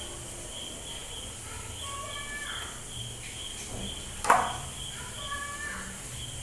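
Cricket chirping steadily in the background, a high pulsing trill, with one sharp knock about two-thirds of the way through.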